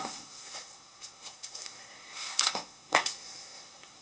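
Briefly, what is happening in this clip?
Small handling sounds of craft tools on a desk: a few short clicks and rubbing scrapes spread apart.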